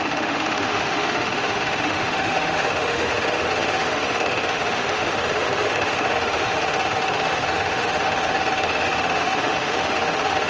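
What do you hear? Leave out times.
Film projector running steadily: a constant mechanical whirr and clatter with a steady hum.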